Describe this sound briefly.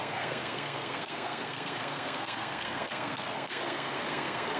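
Street traffic.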